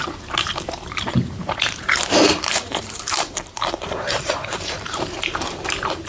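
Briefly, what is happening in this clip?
Close-up mouth sounds of a person eating a spicy Thai instant-noodle seafood salad by hand: chewing with irregular crisp crunches and bites, a few louder crunches standing out.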